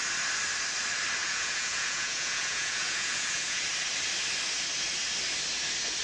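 Steady hiss of steam escaping at the front end of a saddle-tank steam locomotive, even and unbroken, with no exhaust beat.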